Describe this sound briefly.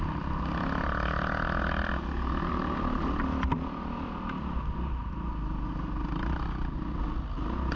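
Off-road motorcycle engine running under load, the throttle rising and falling.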